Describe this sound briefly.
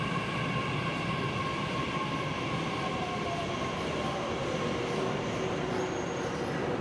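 Nishitetsu electric train approaching the platform and growing louder, with a steady high whine.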